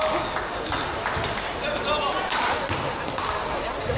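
A badminton rally: several sharp racket strikes on the shuttlecock, the strongest about two and a half seconds in, with shoes squeaking on the court mat between them.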